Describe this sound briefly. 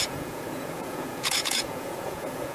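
Camera shutter clicking close by.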